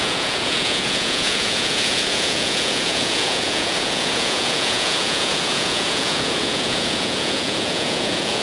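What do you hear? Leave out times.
Sea waves breaking on a sandy beach.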